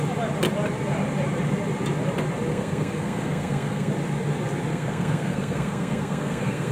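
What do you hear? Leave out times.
Street-stall ambience: a steady low hum under indistinct background voices.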